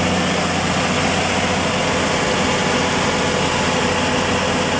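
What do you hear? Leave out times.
Freshly overhauled Perkins 2200 series diesel genset engine running steadily at constant speed, with a thin, steady high whine over its drone.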